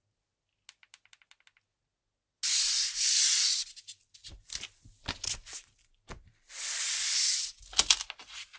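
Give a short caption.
Paper protective sheet rustling and sliding as it is lifted and pulled off a tablet's glass screen, in long rubbing strokes broken by short crinkles and handling noises.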